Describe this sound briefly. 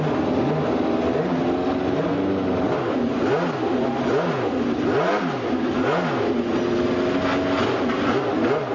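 Formula One car engines running in the pit garage, first at a steady high idle.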